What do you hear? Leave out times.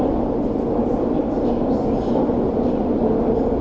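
Interior running noise of an MTR SP1900 (IKK) electric train under way.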